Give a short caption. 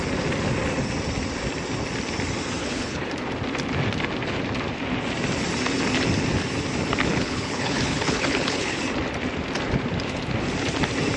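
NS Eccentric hardtail mountain bike riding a dirt flow trail: a steady rush of tyres rolling on dirt and wind over the microphone, with scattered clicks and knocks from the bike rattling over bumps.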